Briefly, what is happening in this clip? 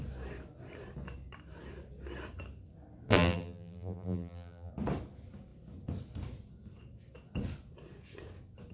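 Rolling pin rolling out laminated dough on a work table: a low rumble from the rolling.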